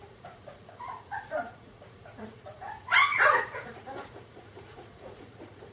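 Three-week-old Bernese mountain dog puppies giving short, high yips and whimpers, then one louder yelp of under a second about halfway through.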